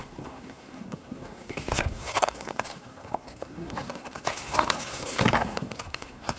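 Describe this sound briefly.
Sheets of paper rustling and being shuffled on a lectern, with scattered knocks and taps picked up by the podium microphones.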